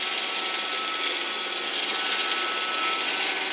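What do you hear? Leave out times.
iRobot Roomba 581 robot vacuum running: its vacuum motor and brushes make a steady whir with a high whine.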